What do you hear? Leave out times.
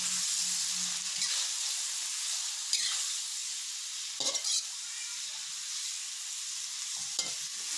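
Water spinach and oyster sauce sizzling steadily as they are stir-fried in a wok.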